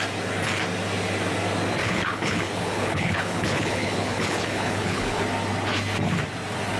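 Numatic Henry Turbo HVT160 vacuum cleaner running steadily while sucking up biscuit crumbs from a carpet through the bare hose end. The steady suction is broken by short, irregular rattles as bits of biscuit go up the hose.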